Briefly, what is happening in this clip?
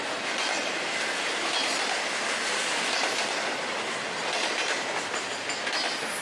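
Freight cars of a Florida East Coast Railway train rolling past: covered hoppers, boxcars and double-stack container well cars. A steady rumble of steel wheels on the rails with clicking as they pass over the rail joints.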